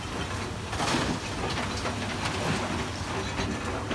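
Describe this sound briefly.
Komatsu hydraulic crawler excavator's diesel engine running under load as the steel bucket digs and scrapes through broken rock, with rocks clattering and a few sharper knocks.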